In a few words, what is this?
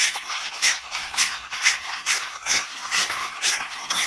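dog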